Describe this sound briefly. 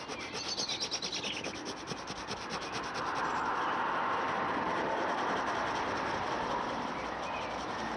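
Pencil point tapping and scratching rapidly on paper, laying down fine stipple shading in a quick, even run of ticks.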